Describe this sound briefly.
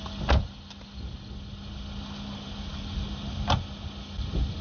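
A car engine runs steadily while driving, with low road rumble. Two sharp knocks cut through it.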